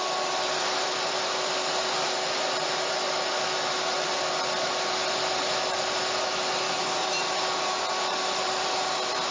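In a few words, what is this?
band saw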